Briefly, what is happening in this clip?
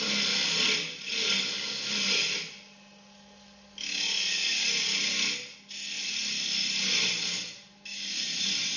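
Wood lathe spinning a walnut blank.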